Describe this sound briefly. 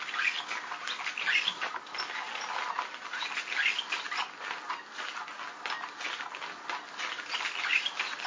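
Cat's Meow battery cat toy running.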